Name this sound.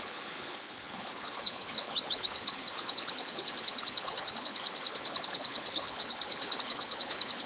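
white-eye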